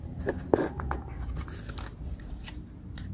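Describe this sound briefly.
Small wooden puzzle pieces being handled and fitted together: scattered clicks, taps and scrapes.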